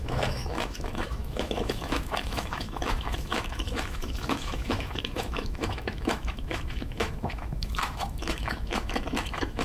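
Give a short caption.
Close-miked chewing of a mouthful of bibimbap mixed with raw julienned radish salad and spring-cabbage geotjeori: a continuous, irregular run of wet crunching and crackling mouth sounds.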